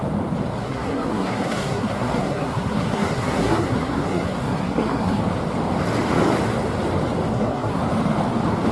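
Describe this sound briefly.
Wind buffeting the microphone over choppy sea water: a loud, steady rushing noise that swells and eases in gusts.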